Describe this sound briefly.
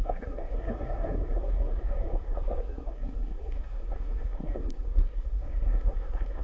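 Muffled underwater sound heard through a GoPro's waterproof housing: a steady low rumble of moving water, broken by several sharp knocks and clicks.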